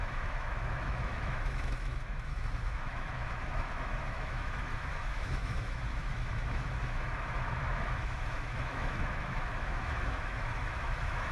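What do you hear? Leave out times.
Freefall wind buffeting a skydiver's camera microphone.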